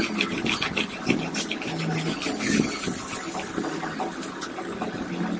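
Oil pastel being scribbled rapidly back and forth on paper: a faint, quick run of scratchy strokes, several a second.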